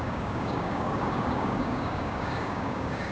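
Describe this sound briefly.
Steady outdoor background rumble.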